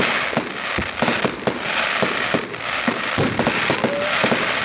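Fireworks going off in quick, irregular succession: many sharp bangs and pops from shells launching and bursting, with a steady hiss between them.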